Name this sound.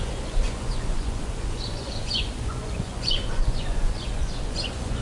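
bird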